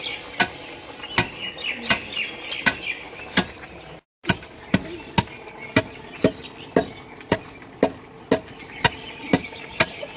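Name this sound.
mortar and pestle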